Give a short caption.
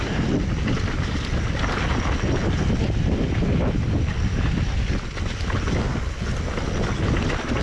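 Wind rushing over the microphone of a camera riding on a mountain bike, with rattles and knocks from the bike going over rough trail.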